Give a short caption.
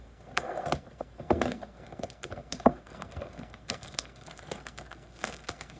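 Plastic wrap crinkling and tearing amid irregular clicks and taps as a cardboard blaster box of trading cards is unwrapped and handled.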